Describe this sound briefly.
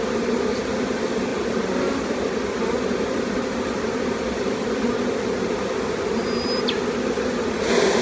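Honeybees humming steadily around an open hive, a dense low buzz.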